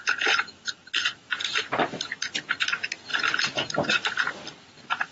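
Computer keyboard typing: faint, quick, irregular key clicks in several short runs with brief pauses between them, as a username and password are entered.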